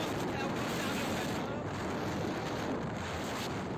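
Wind rushing steadily and loudly over an open-air microphone on a moving pickup truck, with the vehicle's road noise blended underneath.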